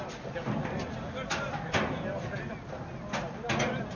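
Indistinct voices of people talking in the background, broken by several sharp knocks, the loudest about two seconds in and a quick cluster near the end.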